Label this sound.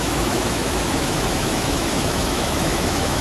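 flowing water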